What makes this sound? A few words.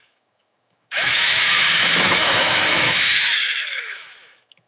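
cordless drill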